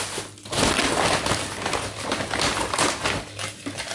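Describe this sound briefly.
Takeaway carrier bag being opened and rummaged through, crinkling and rustling.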